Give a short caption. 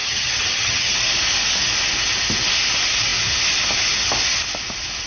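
Diced tomato sizzling in hot olive oil with sautéed onion and garlic in a ceramic-lined frying pan, stirred with a wooden spoon that clicks lightly against the pan.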